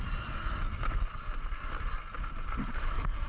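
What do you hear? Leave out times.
Talaria Sting electric dirt bike riding over a rough dirt trail: a steady motor and drivetrain whine, with constant rattles and knocks as the bike goes over bumps, and wind rumbling on the microphone.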